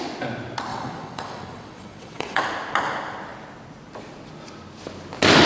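Celluloid-type table tennis ball ticking lightly a few times before the serve, then the rally starting with sharp clicks of ball on bat and table. The loudest is a hard hit about five seconds in.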